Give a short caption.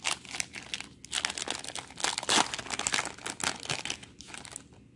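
Foil wrapper of a 2017 Topps Opening Day baseball card pack crinkling and tearing as it is torn open by hand.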